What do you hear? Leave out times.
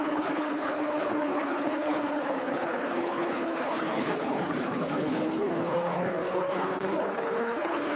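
Engines of a pack of Legends racing cars (Yamaha motorcycle engines) running hard together.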